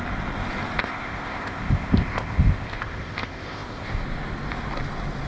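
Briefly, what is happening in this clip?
Outdoor ambience: wind buffeting the microphone over a steady low rumble, with a few light ticks scattered through.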